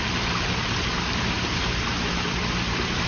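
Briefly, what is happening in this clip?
Small garden-pond waterfall splashing and trickling steadily over rocks, with a steady low hum underneath.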